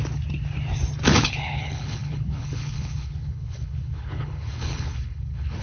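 Cloth rustling as a black ribbed knit jumpsuit is moved and spread out by hand on carpet, a few short brushing strokes with the loudest about a second in. A steady low hum runs underneath.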